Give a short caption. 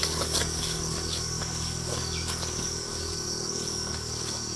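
Rural outdoor ambience with insects droning steadily at a high, even pitch over a low steady hum.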